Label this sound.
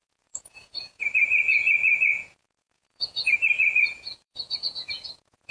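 songbird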